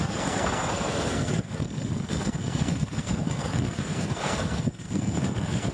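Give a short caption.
Army CH-47 Chinook tandem-rotor helicopter lifting off and climbing into a hover: loud, steady rotor chop over turbine noise.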